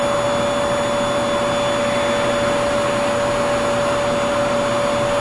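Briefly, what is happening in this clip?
Stick vacuum cleaner running steadily with a high motor whine over a rushing hiss, sucking up clumps of cut hair from a hard floor.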